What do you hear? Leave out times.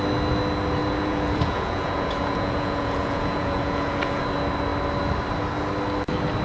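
Steady rumble of running engines with a few held droning tones.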